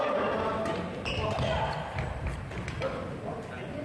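Players' voices in a large gym hall, loudest in a shout-like burst at the very start, with scattered sharp knocks of rackets hitting the shuttlecock and footfalls on the wooden court during a badminton doubles rally.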